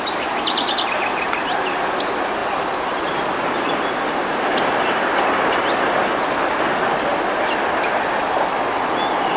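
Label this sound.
birds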